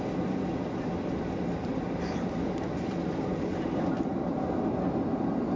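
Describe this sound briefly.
Cabin noise inside a Boeing 737-800 rolling on the ground: a steady, loud rumble of its CFM56 jet engines and the undercarriage, with a few light knocks from the wheels.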